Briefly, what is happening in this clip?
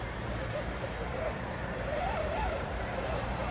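Electric motor and gearbox of a scale RC crawler truck whining as it creeps up a steep dirt bank, the high wavering whine coming and going with the throttle, over steady background noise and a low hum.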